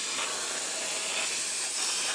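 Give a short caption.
CNC plasma cutter.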